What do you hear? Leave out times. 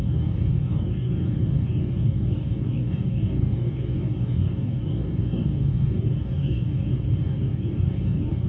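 A steady low rumble with a constant hum.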